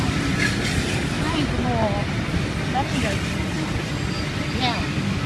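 A steady low rumble of outdoor background noise, with faint, indistinct voices over it a few times.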